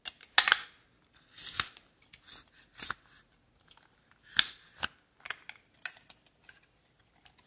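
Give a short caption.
Clicks and scrapes of plastic and metal as a selfie stick tripod is handled: its telescoping metal rod is slid and its plastic phone clamp folded out on its hinge.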